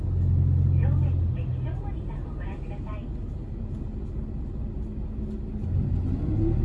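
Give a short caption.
Small route bus's engine and road rumble heard from inside the cabin of the moving bus.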